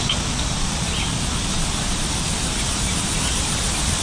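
Outdoor ambience at a swampy pond: low, fluttering wind rumble on the microphone, with a few short high chirps at the start and a faint steady high insect tone.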